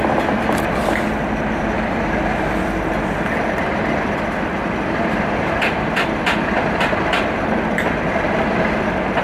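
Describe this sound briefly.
A departing train: the English Electric Class 37 diesel locomotive's engine drones steadily under the sound of the moving coaches, with two runs of sharp clicks from the wheels. The sound grows gradually louder as the coaches pass close by.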